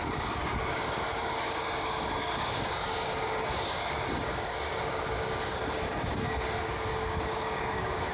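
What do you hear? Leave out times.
Jet airliner engines running with a steady whine over a low rumble.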